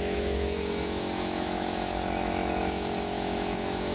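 Gravity-feed compressed-air spray gun hissing steadily as it sprays paint, over a steady mechanical hum. The hiss briefly thins just past two seconds in.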